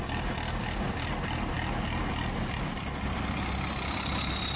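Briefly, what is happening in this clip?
An engine running steadily with a loud, high-pitched whine above a low rumble.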